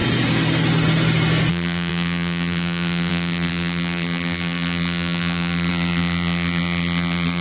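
Large diamond-segment circular block saw cutting a stone boulder under water spray: a steady machine hum with an even hiss of spraying water and cutting.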